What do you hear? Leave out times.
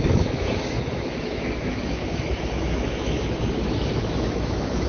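A steady low rumble of machinery with an even noise over it, without distinct knocks or changes.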